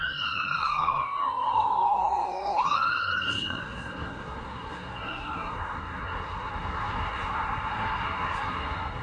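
Emergency vehicle siren wailing: one slow falling sweep, then a quick rise and a held note that fades out about five and a half seconds in. After that, a steady rush of road and wind noise from the slowly moving vehicle.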